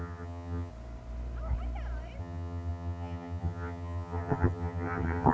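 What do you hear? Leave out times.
Small outboard motor on an inflatable dinghy running at a steady pace, heard as a faint, muffled hum.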